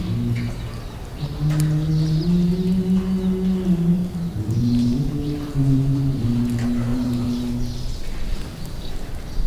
Buzludzha, Bulgaria, inside hall - Buzludzha, Bulgaria, large hall 5 humming
Stephan A. Shtereff is humming some tunes worker's songs, next to the wall, the microphones again on the other side of the hall, the acoustics is still working very well...
Стара Загора, Бългaрия, July 2019